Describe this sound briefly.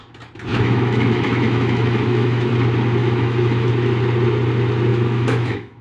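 A Cuisinart food processor's motor running in a long pulse, its blade cutting cold butter into shredded cheddar and flour for a cheese-straw dough. A couple of clicks come first.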